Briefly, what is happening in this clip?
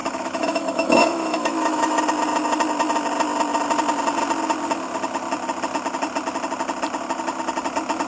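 Kawasaki KX80 two-stroke dirt bike engine running hard at steady high revs.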